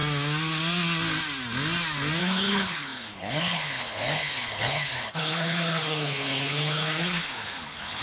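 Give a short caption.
Chainsaw cutting up downed tree trunks.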